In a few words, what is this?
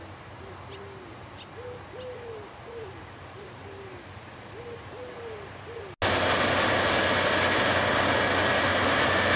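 combine harvester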